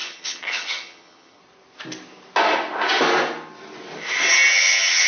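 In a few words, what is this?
ratchet and grinder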